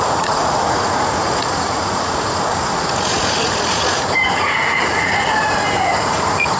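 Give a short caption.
Outdoor field ambience: a steady high insect trill.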